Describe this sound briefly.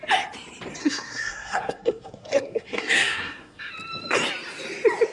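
Women laughing excitedly.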